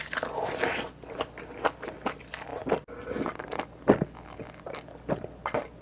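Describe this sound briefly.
Close-miked eating: crunchy bites and chewing in irregular bursts with short sharp crackles between them.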